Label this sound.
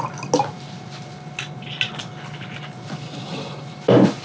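pouring wine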